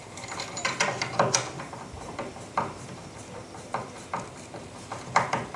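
Screwdriver driving a screw through a door latch faceplate into the timber, with irregular clicks and short scrapes as the screw is turned in.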